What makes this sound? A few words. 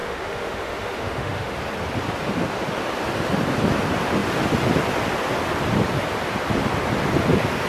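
ocean waves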